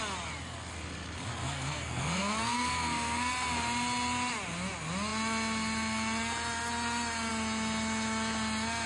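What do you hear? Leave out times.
Chainsaw cutting up the limbs of a felled maple.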